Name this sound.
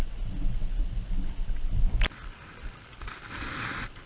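microphone noise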